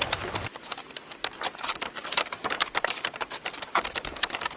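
Wooden wheelbarrow pushed over a grassy track: a quick, irregular run of clicks and knocks from its spoked wooden wheel and wooden frame.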